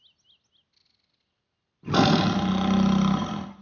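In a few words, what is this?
tiger roar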